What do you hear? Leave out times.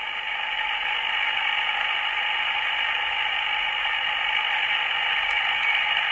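Kenwood TS-530S HF transceiver's receiver hissing with static through its speaker. A few sharp clicks come first.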